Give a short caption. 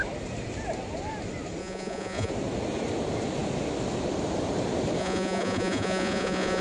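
Surf breaking and washing up a sandy beach.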